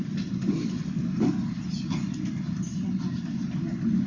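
Laptop keys clicking as someone types, over a steady low room rumble.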